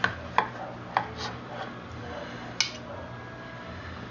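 Metal carving knife and fork clicking against a glass baking dish while slicing roast pork: several light clicks over the first three seconds, the sharpest near the end of them.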